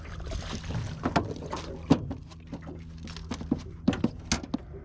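Irregular knocks and clatter of a landing net and a freshly netted bream against an aluminium boat's hull and deck, with a splash of water early on, over a steady low hum.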